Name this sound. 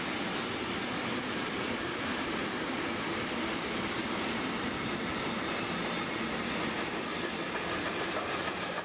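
freight train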